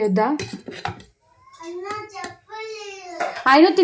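A child talking in several short phrases, high-pitched, with a few light clinks of dishes.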